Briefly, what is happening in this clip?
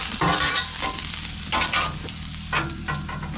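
Small halved potatoes sizzling in freshly drizzled olive oil on a hot propane flat-top griddle.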